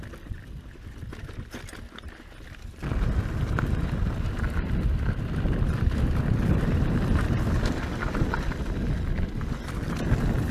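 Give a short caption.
Scott Genius mountain bike riding fast down a rough dirt trail: wind rumbling on the camera microphone over the crunch and rattle of tyres and bike on rocks and ruts, with many small knocks.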